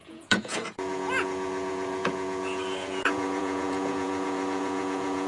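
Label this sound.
nail gun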